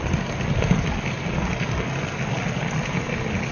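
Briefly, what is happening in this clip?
Water running from a PVC pipe outlet and splashing into a concrete reservoir as it fills, a steady rushing over a low hum. Faint voices come and go in the background.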